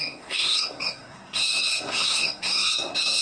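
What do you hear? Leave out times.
A cornered rat squealing in distress, a run of about eight short, shrill squeaks in quick succession.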